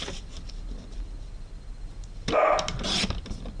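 A dog gives a single short, loud bark about two and a half seconds in, over quiet handling of cardstock at a paper trimmer.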